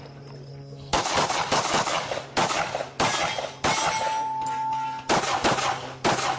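A string of handgun shots in rapid pairs and runs, each sharp crack followed by a short echo. The shooting starts about a second in and stops near the end.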